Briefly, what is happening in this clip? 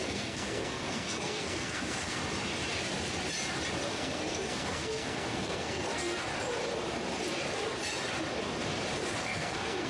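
Freight train of coal hopper cars rolling past at steady speed: continuous rumble and rattle of steel wheels on rail, with a run of clicks as the wheels cross rail joints.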